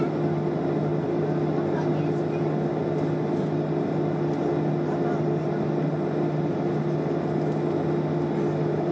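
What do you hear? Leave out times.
Airliner cabin noise from the jet engines running steadily at ground idle, a constant loud rush with two steady low hums and no change in power.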